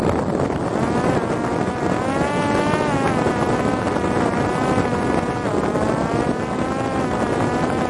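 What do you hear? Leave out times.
Parrot Disco fixed-wing drone in flight, heard from on board: its electric motor and rear propeller whine over a heavy rush of wind.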